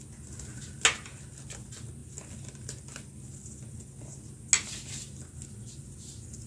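Leather glove lace and web being handled and pulled through the lacing holes: faint rustling with two sharp clicks, about half a second in and about four and a half seconds in, over a steady low hum.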